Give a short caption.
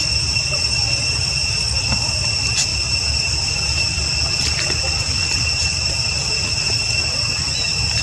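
Insects trilling steadily at one unchanging high pitch, over a low steady rumble, with a few faint ticks.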